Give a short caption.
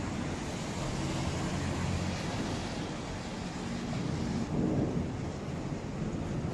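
Busy town street traffic and crowd noise.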